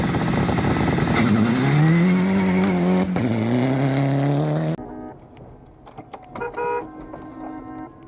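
Mitsubishi Lancer Evolution rally car's engine revving hard as it accelerates away on gravel, its pitch climbing and stepping at a gear change. About five seconds in it cuts off abruptly to a much quieter car sound with faint ticks.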